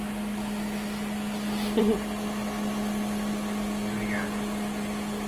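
Steady electrical hum with one low tone and its overtones, holding a constant level. A short faint sound, its pitch wavering, about one and a half seconds in.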